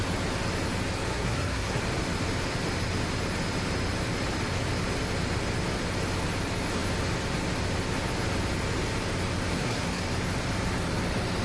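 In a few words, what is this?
engine room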